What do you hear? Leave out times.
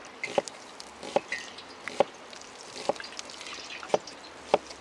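Water dripping.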